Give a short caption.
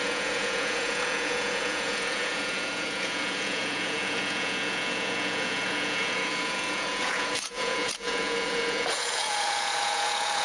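Pfaff 3338 automatic bartack sewing machine running: a steady mechanical whir with a hum, broken by a few short gaps.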